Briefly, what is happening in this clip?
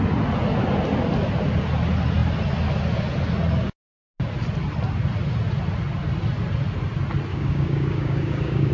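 Steady low rumble.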